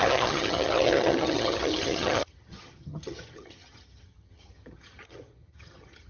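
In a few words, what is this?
water splashing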